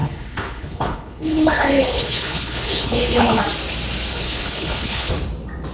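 Kitchen sink tap running for about four seconds: water starts about a second in and shuts off near the end.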